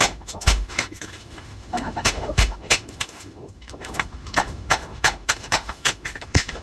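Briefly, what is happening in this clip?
A hand hammer striking a hot steel knife blank on a steel post anvil, each blow ringing.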